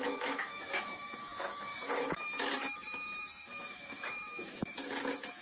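Small cut wooden triangle blocks being dropped one after another onto a wooden workbench, landing as a series of irregular hollow knocks and clatters. A steady high whine runs underneath.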